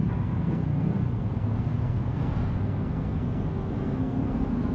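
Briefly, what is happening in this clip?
Busy city road traffic close by: vehicle engines running steadily with a low hum under a continuous wash of road noise.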